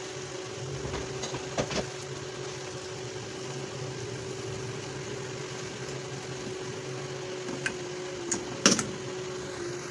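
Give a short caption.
Jalebi batter spirals deep-frying in hot oil.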